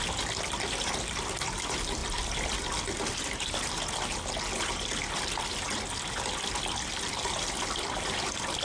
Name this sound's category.
Sound effects > Natural elements and explosions